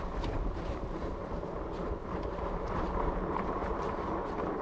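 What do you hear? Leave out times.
Fat-tire electric bike rolling over a muddy dirt trail: a steady rumble of the 4-inch tyres and wind on the microphone, with scattered small clicks and rattles.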